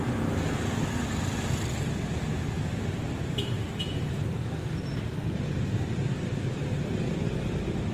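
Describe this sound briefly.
Steady roadside traffic rumble.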